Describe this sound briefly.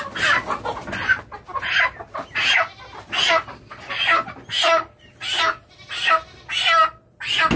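Farm chickens squawking and clucking in alarm as they are caught and held by the legs.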